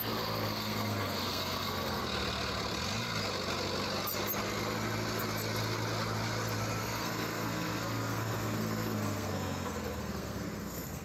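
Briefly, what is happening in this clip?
Diesel engine of a small crawler bulldozer working under load as it pushes rock and soil, its engine speed dropping and recovering several times, with noise of the machine working the spoil.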